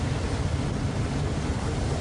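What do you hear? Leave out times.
Ocean surf breaking and washing onto the beach, a steady rush of noise, with a low gusty rumble of wind on the microphone.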